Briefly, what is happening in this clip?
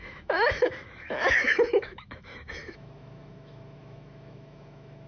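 A person laughing in short bursts, with a few rising and falling cries.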